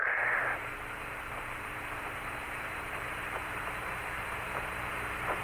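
Steady radio hiss of the Apollo 16 lunar-surface air-to-ground link, confined to the narrow voice band, with a short loud burst of noise just after the start.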